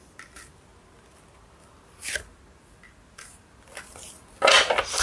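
Tarot cards being handled and laid on the spread: a faint paper rustle about two seconds in, then a louder run of card flicks and slaps near the end.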